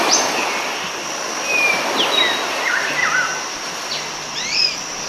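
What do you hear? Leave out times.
Outdoor ambience.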